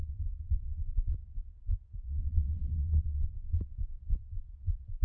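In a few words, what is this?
heartbeat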